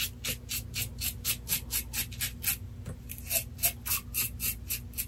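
American Liberty CNC stainless steel safety razor scraping through lathered stubble in short, quick strokes, about four a second, with a brief pause a little past halfway. Faint.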